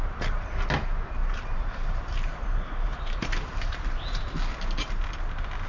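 Footsteps and a sharp knock as a person climbs onto the front of a fiberglass travel trailer, followed by scattered faint clicks and scuffs, over a low steady rumble.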